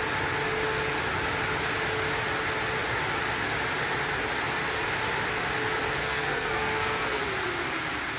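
Dryer blowers of a Christ GENIUS C160 rollover car wash running: a loud, steady rush of air with a held hum that drops in pitch about seven seconds in.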